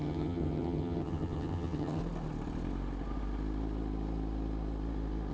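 Superbike engine running steadily, its note settling a little lower about a second in.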